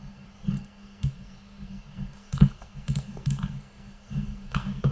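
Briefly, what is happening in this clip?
Irregular clicks of a computer mouse and keyboard keys, some in quick runs, over a faint steady low hum.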